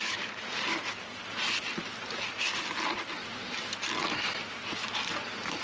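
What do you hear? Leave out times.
Kitchen knife cutting and scraping along a bass fillet on a plastic cutting board: short, irregular strokes over a steady background hiss.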